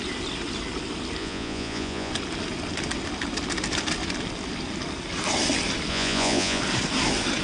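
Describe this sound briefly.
Mutton frying in a large aluminium pot.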